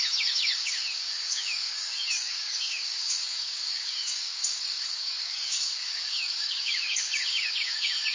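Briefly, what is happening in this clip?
Outdoor natural ambience: several birds chirping and trilling over a steady, high-pitched insect drone.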